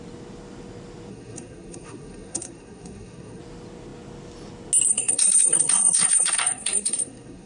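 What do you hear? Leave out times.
Metal-on-metal clinks and clicks as a dial test indicator and its holder are set up on a metal lathe's tool post.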